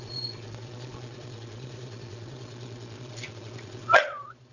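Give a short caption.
A steady low hum.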